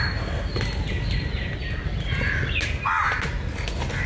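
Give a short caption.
Birds calling outdoors: repeated short, arched calls throughout.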